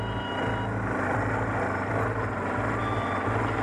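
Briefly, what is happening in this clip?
Honda NX4 Falcon motorcycle's single-cylinder engine running steadily on a gravel road. Tyres crunch on loose gravel and wind rushes over the microphone.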